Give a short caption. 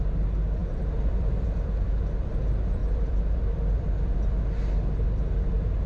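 Steady low engine and road noise inside the cab of a 2018 Freightliner Cascadia semi truck cruising at highway speed, with a faint steady hum running through it.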